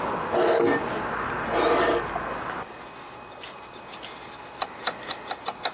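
A steel feeler gauge blade rubbing and scraping as it is worked between the rocker arm and valve stem of an overhead-valve lawnmower engine to check valve lash. It is followed by a series of light metallic ticks in the second half.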